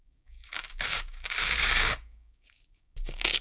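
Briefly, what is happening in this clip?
Velcro (hook-and-loop) strips being peeled off a board one after another.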